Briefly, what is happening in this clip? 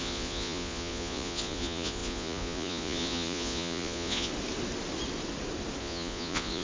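Forest ambience: small birds giving short, high chirps over a steady low rush, with a few sharp clicks scattered through.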